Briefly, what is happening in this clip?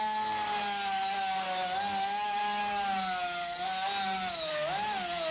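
A few clicks and knocks of parts being handled.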